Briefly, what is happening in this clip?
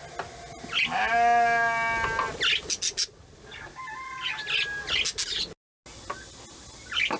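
Budgerigars chirping and chattering among sharp clicks.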